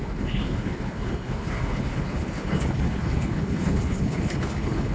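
Steady engine and road rumble heard from a vehicle riding through city traffic, with a brief faint horn beep about half a second in.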